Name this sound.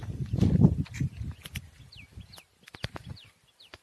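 bird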